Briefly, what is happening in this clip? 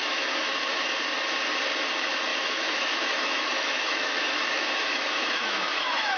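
Electric mince grinder motor running under load on a Medusa T951 two-stroke portable generator, with the generator engine running underneath.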